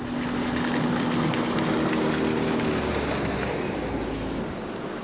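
Dinghy outboard motor running under a steady hiss of wind and water on rough water. The motor's hum fades out about four seconds in.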